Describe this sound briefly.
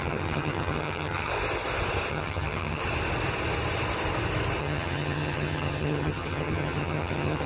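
Wind buffeting the microphone over a steady low rumble of machinery.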